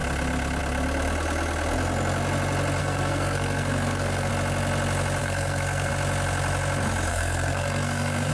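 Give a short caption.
Caterpillar 236B skid steer loader's diesel engine running as the machine works, its note shifting up and down in steps several times.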